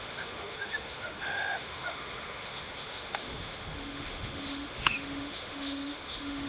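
Barred buttonquail's low hooting call, a short hoot repeated about twice a second, starting about halfway through. Faint chirps of small birds come before it.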